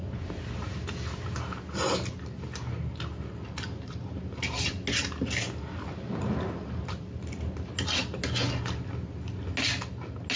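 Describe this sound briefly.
A metal fork and knife clinking and scraping against a stainless steel tray in many short, irregular clicks.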